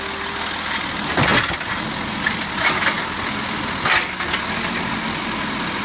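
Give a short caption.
Garbage truck with a Heil Durapack 7000 automated side-loader body running at the curb while its hydraulic arm grabs and tips carts.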